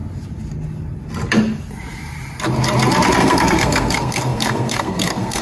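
Yamata FY-335A walking-foot cylinder-bed industrial sewing machine stitching through several layers of denim. It starts about halfway through and runs as a rapid, even train of needle strokes. A single click comes shortly before it starts.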